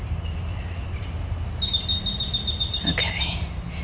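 Outdoor ambience with a steady low rumble, and a bird's high, thin trill starting about halfway through and lasting under two seconds.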